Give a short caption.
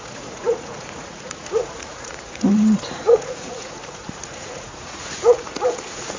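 Animal calls: about eight short pitched calls at uneven intervals.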